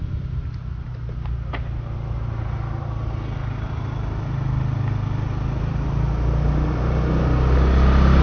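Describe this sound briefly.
Motor scooter's small engine approaching along the road.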